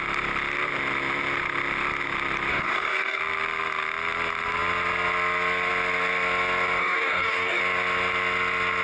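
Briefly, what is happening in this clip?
Cub aeroplane's piston engine and propeller droning in flight, with wind rush over the airframe.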